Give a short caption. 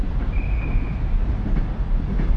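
EP1M electric locomotive hauling a passenger train away from the platform at low speed: a steady low rumble with wheels knocking over rail joints.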